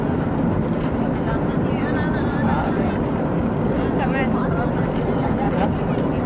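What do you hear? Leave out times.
Steady engine and road rumble heard from inside a moving vehicle, with wind rushing through the open window. Voices can be heard faintly over the noise.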